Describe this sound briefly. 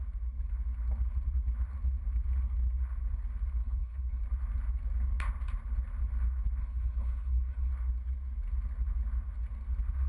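Steady low rumble of a 4x4 driving along a rough dirt track, picked up by a camera mounted on the bonnet.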